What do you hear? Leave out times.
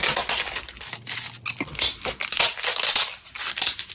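Scissors snipping and crunching through stiff dried-slime skins, with a dense run of sharp crinkling crackles.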